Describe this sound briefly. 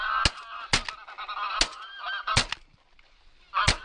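Geese honking, many calls overlapping in several long bursts. About ten sharp clicks are scattered among them.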